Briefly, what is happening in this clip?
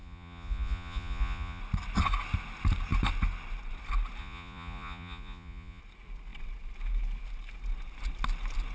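Wind rumble on an action camera's microphone during a fast downhill run on a Trek Slash mountain bike, with tyres running over dirt and the bike rattling over rough ground.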